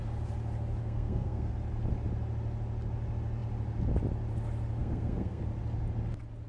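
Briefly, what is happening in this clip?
Steady low mechanical hum of ship machinery on a cruise ship's open deck, with a few soft knocks.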